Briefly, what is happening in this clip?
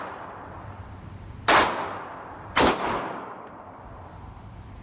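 Four 9mm pistol shots from a Glock 19, fired at uneven intervals, each a sharp crack with a ringing echo off the walls of an indoor range.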